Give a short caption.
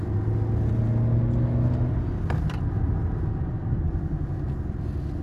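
Car running on the road, heard from inside the cabin: a steady low rumble of engine and road noise.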